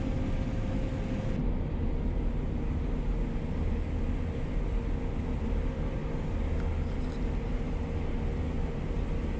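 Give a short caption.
Claas Tocano combine harvester running steadily while harvesting, heard from inside the cab: a low engine and threshing drone with steady hum tones.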